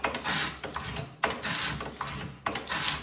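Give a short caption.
Barnes foot-powered mortiser cutting a mortise, its top and bottom cutters chopping into the wood together on each stroke. The result is a series of rasping cuts mixed with mechanical clicking from the cast-iron mechanism, each stroke taking off about 40 thousandths.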